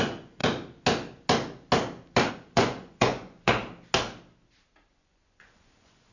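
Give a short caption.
Hammer driving nails into a plywood board on a wall.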